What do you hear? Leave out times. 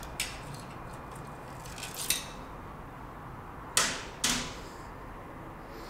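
Honda CBX engine's metal cam chain clinking and rattling as it is drawn up out of the cam chain tunnel with a magnet. Light clicks throughout.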